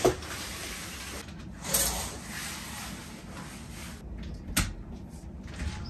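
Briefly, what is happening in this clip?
Curtains being pulled open by hand: the fabric swishes and the runners slide and clack along the curtain rail.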